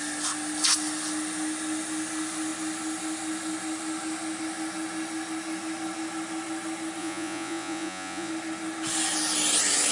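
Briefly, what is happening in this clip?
Carpet-cleaning extractor's suction motor running with a steady whine as its clear upholstery hand tool works a fabric couch.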